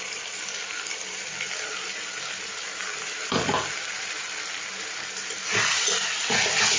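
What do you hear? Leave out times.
Onions and ginger-garlic paste frying in hot oil in a karahi, sizzling steadily while a spatula stirs and scrapes, with a few knocks against the pan.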